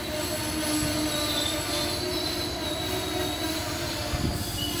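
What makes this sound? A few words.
train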